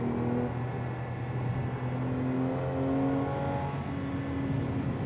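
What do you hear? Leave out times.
Porsche 997.1 Carrera S's 3.8-litre flat-six engine heard from inside the cabin, running under load with its pitch rising and falling, over tyre and road noise.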